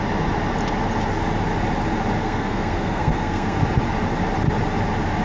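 A pickup truck on fire: a steady low rumble, with a few sharp pops about one a second in the second half.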